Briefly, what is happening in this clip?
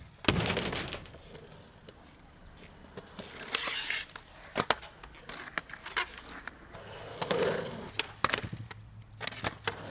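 Skateboard on concrete: wheels rolling, broken by a series of sharp board clacks and landings from tricks on ramps and a box.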